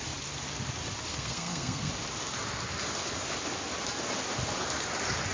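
Steady rain falling on wet ground and puddles, an even hiss with the odd sharper tick of a single drop.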